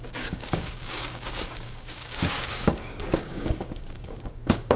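Wrapping paper rustling and crinkling as a pair of sneakers is unwrapped and lifted out of a cardboard shoebox, with a few short knocks of the shoes and box against a wooden table.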